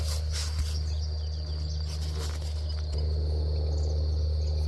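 Insects chirring in a steady high-pitched drone over a steady low hum, with brief rustling from handling near the start.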